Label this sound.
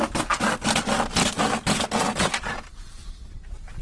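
hand saw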